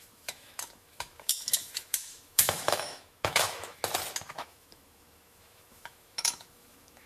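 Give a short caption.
A broken chisel being struck with a makeshift hammer against a Hermex disc detainer padlock.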